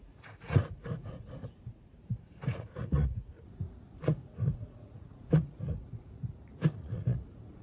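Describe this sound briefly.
Kitchen knife chopping taro stalks on a cutting board.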